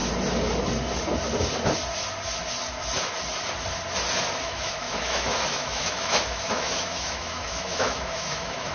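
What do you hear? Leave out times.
Rustling and crinkling handling noises.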